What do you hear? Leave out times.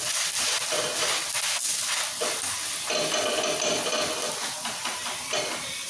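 Methi paratha sizzling faintly on a hot tawa while oil is brushed over it with a silicone brush.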